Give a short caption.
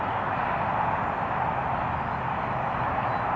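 Steady outdoor background noise: a constant hiss with a faint low hum underneath, and no distinct knocks or clicks.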